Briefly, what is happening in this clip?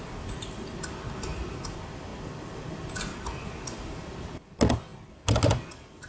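Computer mouse and keyboard clicks.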